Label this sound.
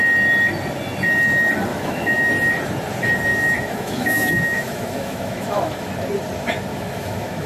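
metro train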